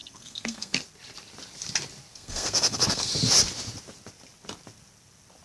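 A man drinking from a bottle: small mouth clicks and swallows, then a louder run of gulps and liquid sounds from about two and a half to three and a half seconds in.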